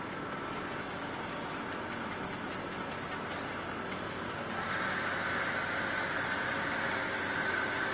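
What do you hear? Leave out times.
Fibre carding and web-laying machinery of a bedding wadding line running: a steady mechanical clatter of rollers and chain drives.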